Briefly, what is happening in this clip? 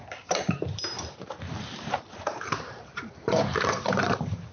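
Hand tools and small metal parts clinking and rattling as the carburetor is unbolted from a V8 engine.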